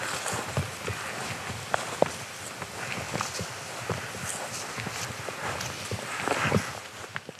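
Footsteps of people walking over grass: an uneven run of soft steps with some rustling.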